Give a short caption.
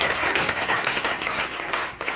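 Audience applauding in a theatre after a live band.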